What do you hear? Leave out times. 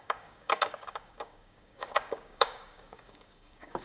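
Ratchet wrench on a small universal-joint extension loosening a screw in a tight spot: scattered metallic clicks and clinks of the ratchet and socket.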